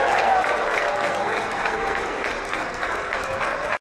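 Applause from a group of people, with many individual hand claps, slowly fading and cutting off abruptly at the end.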